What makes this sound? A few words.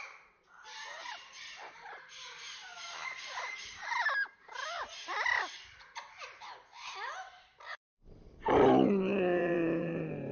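camel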